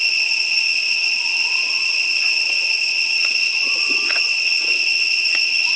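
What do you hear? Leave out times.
Steady high-pitched insect drone from the surrounding vegetation, with a few faint short calls and clicks scattered through it.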